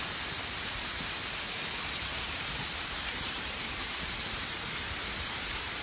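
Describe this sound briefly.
Steady rushing hiss of flowing canal water, even and unbroken.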